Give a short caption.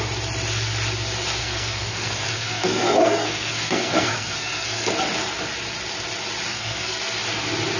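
Soya chunks and potatoes sizzling in oil and spice paste in a kadai, being sautéed down with a little water, with a spatula scraping and knocking against the pan now and then.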